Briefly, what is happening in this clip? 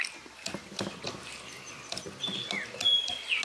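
Wooden chopsticks tapping against steel bowls in scattered light clicks.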